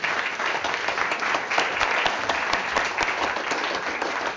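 Audience applauding steadily at the close of a lecture: many pairs of hands clapping at once, dense and even.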